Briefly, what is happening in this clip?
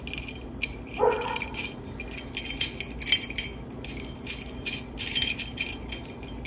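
Light metallic clinks and clicks of a ceiling fan's metal switch housing cap being handled and fitted, irregular throughout.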